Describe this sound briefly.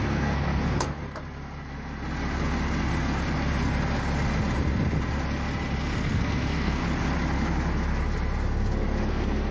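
International 4900 dump truck's DT466E inline-six diesel engine idling steadily at about 750 rpm.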